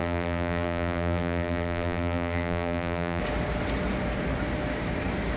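Steady hum and hiss of aquarium room equipment, with a faint constant tone running through it.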